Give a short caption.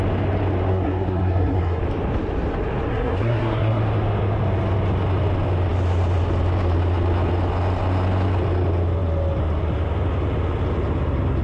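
Vehicle engine running during a drive in traffic, with road noise; its pitch rises and falls several times as the vehicle speeds up and slows down.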